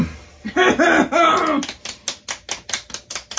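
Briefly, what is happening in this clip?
A hand rapidly patting and slapping a bald head.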